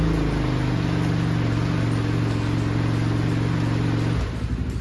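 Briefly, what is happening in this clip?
Dirt bike engine of a snowbike running on a stand.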